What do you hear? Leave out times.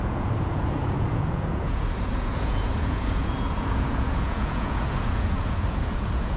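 City street traffic.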